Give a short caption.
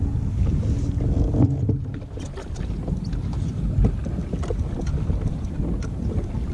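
Wind buffeting the microphone over choppy water lapping against a kayak's hull, a steady low rumble.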